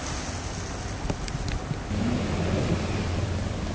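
Wind buffeting the microphone outdoors, an even rushing noise. About halfway through, a steady low hum joins in.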